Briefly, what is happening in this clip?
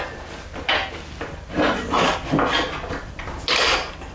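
Metal clinks and knocks as the rear axle is worked out of a Yamaha Ténéré 700's rear wheel and swingarm: scattered short strikes.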